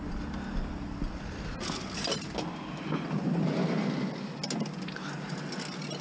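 A car drives past on the street with a low rumble. Then come a few sharp clicks and knocks as stripped water-dispenser parts (compressor and wiring) are handled at a car's open door.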